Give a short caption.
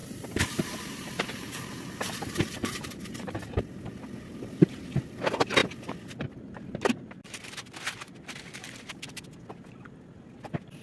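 Home cooking on a gas stove: scattered clinks and knocks of metal pots, lids and utensils, and rinsed rice being poured into a pot.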